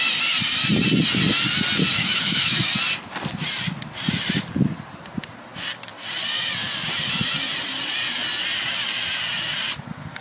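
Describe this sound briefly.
LEGO Mindstorms EV3 robot's electric motors and gears whirring as it drives on rubber tracks over dirt and grass. The whir cuts out and comes back several times, with occasional low rumbles.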